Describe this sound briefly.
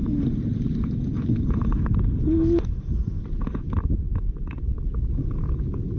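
Wind rumbling steadily on the microphone, with scattered light clicks and ticks over it.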